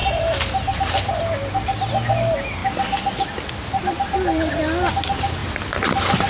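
Birds calling in the open: a quick run of short, even notes repeating about once a second, with lower wavering calls between. A few sharp clicks come about five and a half seconds in.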